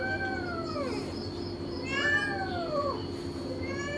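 A cat meowing three times, each a drawn-out call of about a second that rises and then falls in pitch, faint.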